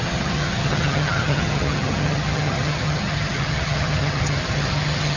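Steady low rumble of a cargo ship running itself aground under engine power, mixed with wind noise on the microphone.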